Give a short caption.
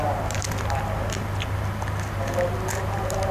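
Scattered faint crackles of a Beng-Beng chocolate bar's wrapper being handled.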